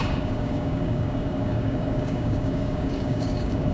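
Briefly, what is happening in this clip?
A steady background hum.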